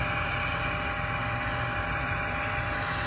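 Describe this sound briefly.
TIG welding arc running steadily while laying the cap on a 2-inch steel pipe coupon in the 2G position: an even hiss with a faint steady hum.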